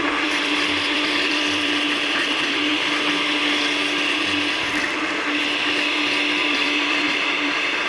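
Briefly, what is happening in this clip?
Countertop blender with a glass jar running steadily with a constant motor hum, blending a thick cheese-and-yellow-chili sauce while oil is added through the lid to emulsify it.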